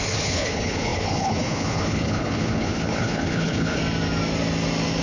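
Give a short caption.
Pressure washer running and spraying through a foam cannon.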